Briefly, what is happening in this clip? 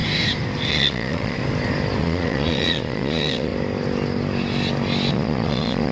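Open-country ambience: a steady insect chirring over a low rumble.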